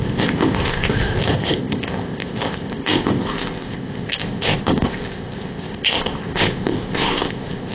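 Thick metallic clear-base slime being stretched, pressed and folded by hand, giving faint, scattered sticky clicks and crackles, with one sharper click about four and a half seconds in.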